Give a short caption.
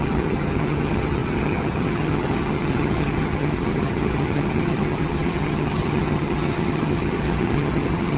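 Diesel trains standing at the platform with their engines idling.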